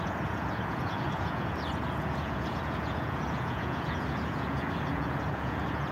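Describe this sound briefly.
Mallard ducks quacking over a steady low background rumble.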